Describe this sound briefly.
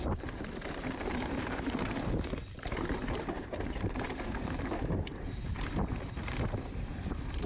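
Mountain bike descending a dirt singletrack at speed: wind rushing over the microphone, tyres rolling on dirt, and the bike rattling and knocking over bumps and roots, with a high steady tone that comes and goes.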